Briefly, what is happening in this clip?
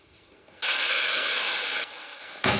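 Washed rice and dal poured into hot oil in a pressure cooker.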